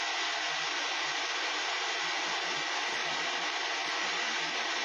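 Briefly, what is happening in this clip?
Stat-X 1500E condensed aerosol fire suppression generator discharging: a loud, steady rushing hiss as the aerosol jets out of the unit.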